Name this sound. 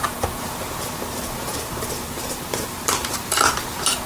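screwdriver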